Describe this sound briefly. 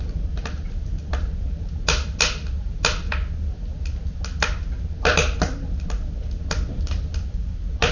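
Wood fire burning in a home fireplace: irregular sharp crackles and pops over a low steady rumble.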